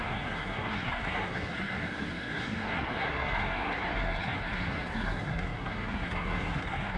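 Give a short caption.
An electric mountain bike riding over packed snow: a steady rush of tyres on snow and wind on the microphone.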